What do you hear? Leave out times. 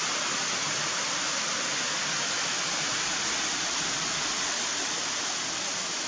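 Small waterfall pouring over a stepped rock ledge into a pool, a steady rush of falling water.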